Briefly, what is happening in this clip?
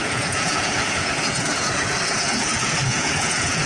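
Eicher tractor's diesel engine running steadily under load, driving a front-mounted reaper that is cutting standing wheat, with the cutter bar's clatter mixed into the engine noise.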